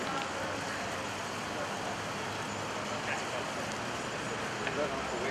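Outdoor street ambience: a steady hum of traffic noise with faint, distant voices, and one sharp click just after the start.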